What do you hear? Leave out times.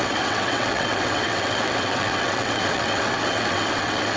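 Steady machine drone: an even hiss with several fixed tones held unchanged throughout, the sound of a motor or fan running in the room.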